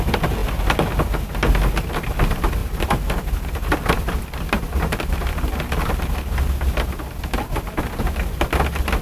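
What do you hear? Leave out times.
Rain falling on a car, heard from inside the cabin: dense, irregular taps of drops over a steady low rumble.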